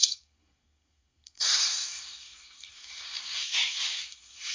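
Custom lightsaber's small speaker playing a sound font: a short click, near silence for about a second, then the blade sound comes in suddenly and carries on as a noisy, hissing hum that swells and fades several times, like swing sounds.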